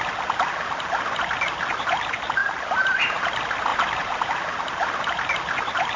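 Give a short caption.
Looped nature ambience.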